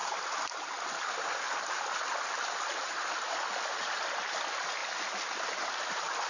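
A shallow forest creek running steadily over a riffle, a constant rushing babble, with a single sharp click about half a second in.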